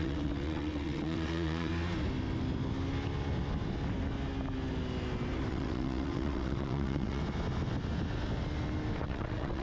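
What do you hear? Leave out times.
Motorcycle engine running under way.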